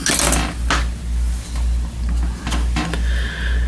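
A few light clicks and small handling noises from fly-tying work at the vise, over a steady low hum.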